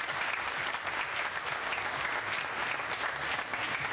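An audience applauding: many people clapping at once in a dense, even patter.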